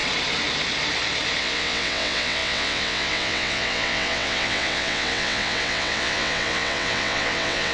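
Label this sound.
band saw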